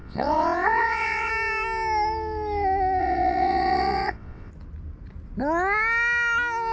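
Grey-tabby-and-white cat giving two long, drawn-out yowls, each rising sharply at the start and then sagging slowly in pitch, the second beginning after a short pause. It is a territorial warning yowl at a rival cat intruding on its ground.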